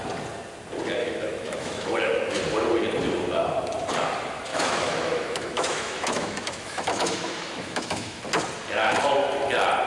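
A man lecturing in a large gym hall, his voice echoing off the hard walls and floor, with a few sharp thumps in the second half.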